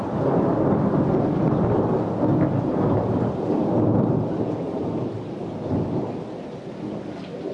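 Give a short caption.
Thunder from a close lightning strike.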